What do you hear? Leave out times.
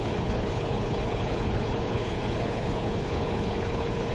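Steady engine and cabin noise inside a New Flyer Xcelsior XN40 natural-gas city bus.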